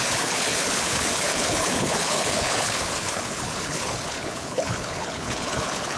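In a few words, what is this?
ocean surf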